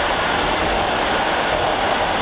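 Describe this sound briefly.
Steady running noise of a Bombardier T1 subway car heard from inside the car: wheels on the rails and the car's running gear, holding an even level throughout.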